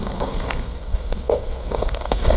Tiptoeing over both linoleum and carpet.
tiptoe, walking, soft, shoes, steps, sneak, footstep, tile, floor, linoleum, carpet, walk, sneakers, footsteps